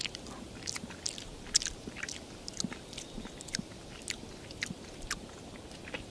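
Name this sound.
nature ambience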